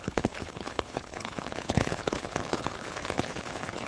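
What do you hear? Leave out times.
Steady rain falling.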